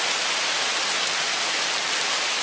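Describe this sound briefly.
Steady rainfall on forest foliage.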